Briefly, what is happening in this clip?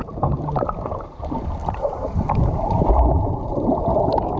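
Muffled water sloshing and gurgling around a camera held underwater by a swimming snorkeler, with irregular knocks and bumps from the water and handling.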